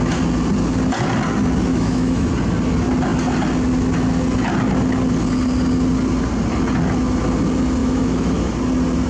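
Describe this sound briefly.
Sumitomo SH210 hydraulic excavator's diesel engine running steadily under working load, with a strong steady hum. A few short knocks and scrapes come through as the bucket works the soil.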